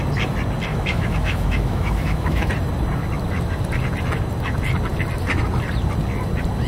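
Ducks on the river quacking in short, frequent calls over a steady low rumble.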